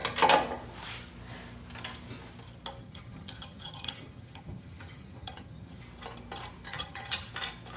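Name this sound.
metal hardware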